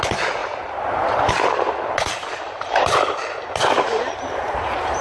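Shotguns firing at game birds: about six sharp reports over some four seconds, several in quick pairs, some louder than others.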